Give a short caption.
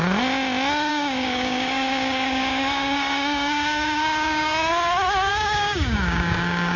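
Small two-stroke engine of a radio-controlled monster truck, heard from a camera mounted on the truck. It buzzes at high revs with several quick throttle drops and climbs.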